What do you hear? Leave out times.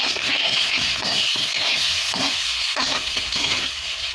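Spiced onion masala sizzling in a kadhai, with a splash of water added, as it is fried down. A metal slotted spoon stirs it, scraping and clicking against the pan in irregular strokes over a steady hiss.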